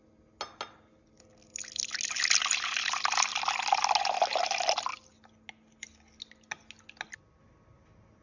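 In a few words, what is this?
pouring liquid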